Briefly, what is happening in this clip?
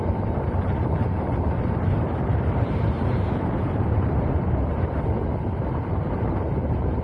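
Motorcycle riding at road speed: a steady rush of wind on the bike-mounted microphone over the engine running.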